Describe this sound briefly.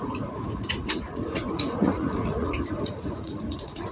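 Close-up wet chewing and lip-smacking of fried quail eaten with the fingers: a string of sharp, irregular mouth clicks and smacks.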